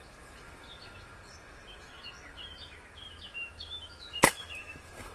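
A single sharp shot from a .177 CO2-powered Hämmerli 850 AirMagnum bolt-action air rifle about four and a half seconds in, with birds chirping in the background.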